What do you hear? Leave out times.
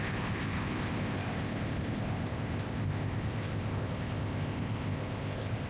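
Steady traffic hum of a busy bus station, with buses and road traffic running, easing off slightly in level.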